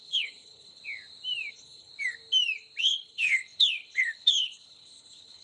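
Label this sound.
songbird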